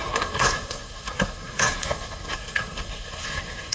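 A few small, sharp clicks of hard plastic with faint rustling between them, the loudest about two seconds in. They come from a plastic toy figure and its clear plastic blister tray being handled by hand.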